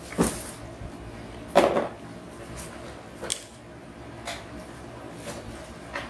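Tall cardboard firework boxes being handled and set down in a carton. Two sharp knocks, about half a second and one and a half seconds in, the second the loudest, then a few lighter knocks.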